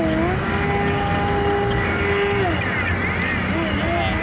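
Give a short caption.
Electric motor and propeller of a Flite Test Edge 540 RC aerobatic plane in flight.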